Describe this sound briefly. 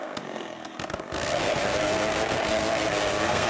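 Old chainsaw ripping a hard marsawa batu log lengthwise, the engine running under load with its pitch wavering up and down.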